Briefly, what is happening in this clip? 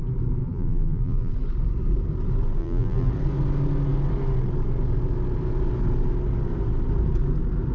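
Cabin noise inside a 2020 Toyota Fielder hybrid wagon driven gently, not floored: a steady, pretty quiet low road-and-tyre rumble.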